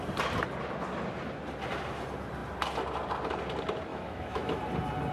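A nine-pin bowling ball rolling down a wooden scissor lane toward the pins, with two sharp knocks, about half a second in and nearly three seconds in.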